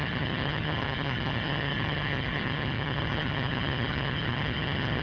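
Whitewater rushing steadily down a small river cascade into a pool, an even noise with no change.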